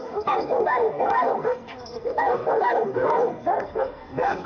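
Dogs at a shelter barking and yelping, short calls one after another with hardly a break, several dogs overlapping.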